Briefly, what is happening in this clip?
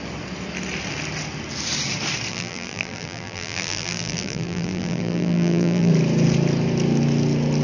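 A serrated knife sawing down through a layered red velvet cake with crumb topping, with faint crumbly crackling.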